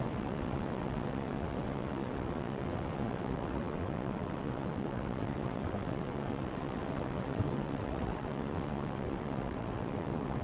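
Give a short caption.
Steady rush of whitewater rapids on a mountain river.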